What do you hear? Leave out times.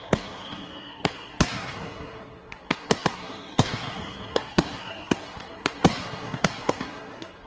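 Aerial fireworks display.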